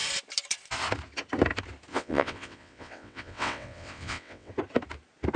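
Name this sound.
plastic sheet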